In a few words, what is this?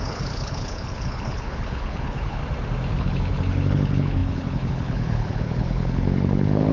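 car engine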